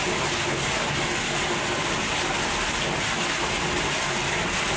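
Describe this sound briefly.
Thin waterfall pouring down a rock wall and splashing into a pool: a steady, even rush of falling water.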